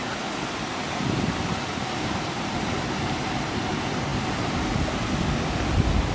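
Wind blowing across the camera microphone: a steady hiss with irregular low rumbling gusts, strongest about a second in and again near the end.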